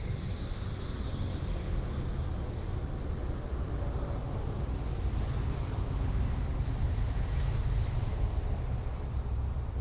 Next to the highway, sound of the birds, Traffic sound